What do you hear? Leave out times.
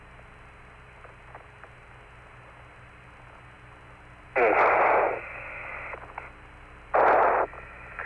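Apollo lunar-surface radio downlink.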